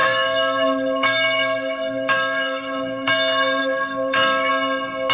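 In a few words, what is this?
church bell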